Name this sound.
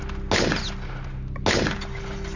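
gunshot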